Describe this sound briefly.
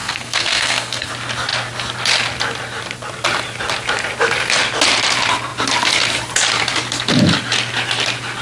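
A German shepherd panting while it noses and shoves a light tube-frame laundry cart on casters, the frame knocking and clattering in scattered short hits.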